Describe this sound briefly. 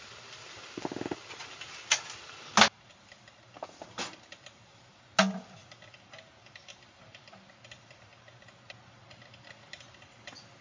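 Food sizzling on a hot grill, a steady hiss, with sharp clinks and taps of utensils.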